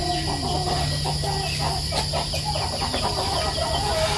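Chickens clucking in the background, a string of short, faint calls, over a steady low hum.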